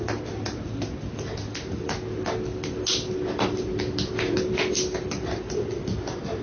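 Hands massaging a cream-covered face: quick, irregular, wet clicks and pats of skin on skin, several a second, over a faint steady hum.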